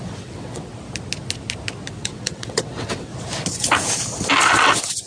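A quick run of faint light taps as a game piece is moved space by space along a paper game board. Near the end comes a louder brief scraping rustle as the board is slid and turned on the table.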